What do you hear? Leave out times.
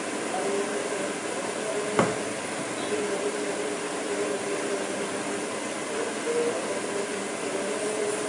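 A steady mechanical hum runs throughout, with a few short sharp knocks.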